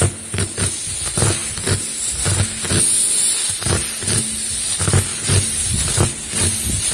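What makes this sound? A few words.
tyre reamer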